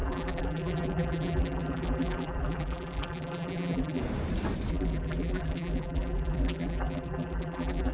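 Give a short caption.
Tornado wind blowing hard around a vehicle, with rain and debris pelting it and a deep rumble throughout, broken by scattered sharp knocks.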